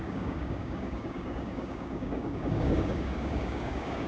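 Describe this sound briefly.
JR East E233-0 series electric commuter train running at speed, heard from inside the passenger car as a steady rumble of wheels on rail.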